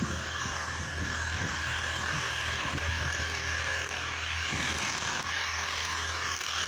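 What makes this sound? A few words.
tractor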